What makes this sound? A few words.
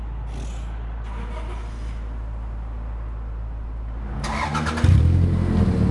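car engine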